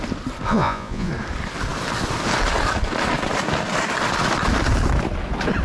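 Skis sliding and scraping downhill over crusty snow with a thin layer of powder, with wind buffeting the microphone; loudest in the middle.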